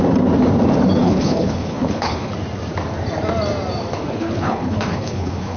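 A coffin sliding into the bed of a horse-drawn hearse: a knock, then a rumbling scrape of about two seconds, after which the sound settles. Crowd voices murmur throughout.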